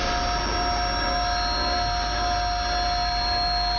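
A steady, held chord of several unwavering tones over a low rumble, cutting off suddenly just after the end.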